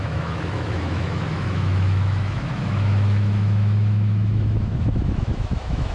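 Pickup truck engines running at low speed on a muddy gravel road, a steady low hum with tyre and road noise. Near the end the hum gives way to a rough rumble of tyre, mud and wind buffeting the microphone close beside a wheel.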